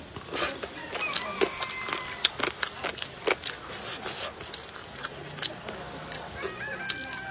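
Close-up mouth sounds of eating braised fish and rice: irregular wet smacks and clicks of chewing, with light taps of chopsticks.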